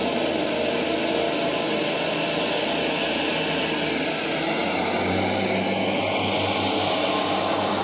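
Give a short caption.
Model Class 142 Pacer train running on the layout.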